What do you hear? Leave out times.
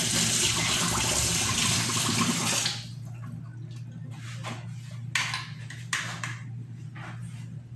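Tap running into a sink as hands are rinsed under it.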